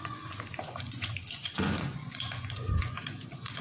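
Chicken pieces deep-frying in hot oil in a wok, the oil crackling and spitting with scattered pops over a steady low hum. A single thump about two seconds in is the loudest sound, with a smaller knock a second later.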